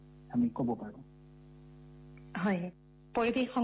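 Steady electrical hum with many evenly spaced overtones, heard in the pauses between short bits of speech.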